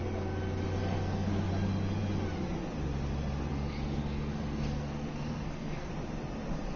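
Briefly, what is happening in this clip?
Alexander Dennis Dart single-deck bus heard from inside the passenger cabin, its engine pulling under load with a rising drivetrain whine.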